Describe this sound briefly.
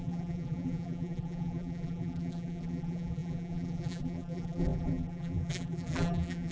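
A steady low electrical hum.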